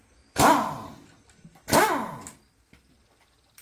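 A dog barking twice, about a second and a half apart, each bark loud and falling in pitch.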